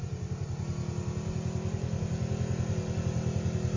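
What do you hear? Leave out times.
Polaris RZR side-by-side engine pulling steadily up a steep dirt hill climb, a low rapid throb at fairly even pitch.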